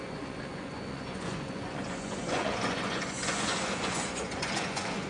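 A train running on rails: a steady low hum with clattering metallic clicks that grow louder and busier about halfway through.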